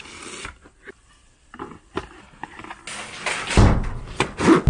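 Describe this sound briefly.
Scattered rustles and knocks of packed camping gear bags being picked up and handled.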